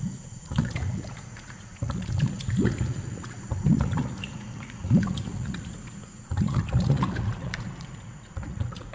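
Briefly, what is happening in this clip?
Underwater camera audio.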